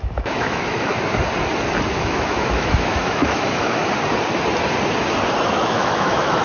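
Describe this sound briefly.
A few soft low thumps.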